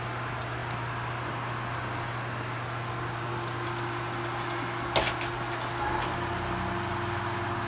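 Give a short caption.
A few small plastic clicks of Lego pieces being handled and pressed together.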